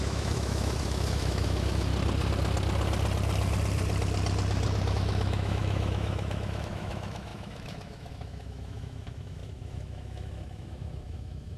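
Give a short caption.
Focke-Wulf Fw 44 J Stieglitz biplane's seven-cylinder radial engine and propeller in display flight, loud as it passes.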